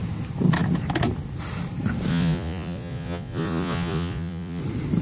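Long-haired cream cat purring close to the microphone as it is stroked, a low rumbling purr with a few soft clicks and fur rustles from handling.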